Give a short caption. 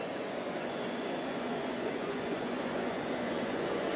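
Thin electric whine of radio-controlled scale construction models, the motors and hydraulic pumps of a dump truck and excavator, stepping in pitch a few times, over a steady hall background haze. It grows steadily louder.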